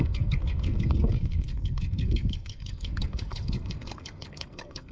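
A fork whisking a beaten egg in a bowl, clicking against the bowl's sides in a quick, even rhythm of about eight strokes a second, over a low rumble.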